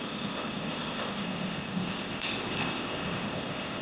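A metal spoon clinks once against a ceramic plate about two and a half seconds in, over a steady low hum.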